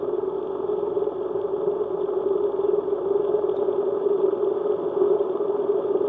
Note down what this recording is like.
While I was cooking eggs at home, I had fun when I put a contact microphone on the pan. Dancing eggs beginning at 2:45 mn !